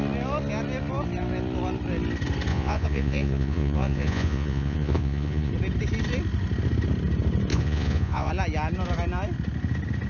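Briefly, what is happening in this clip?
Dirt bike engines running at low revs with people talking over them.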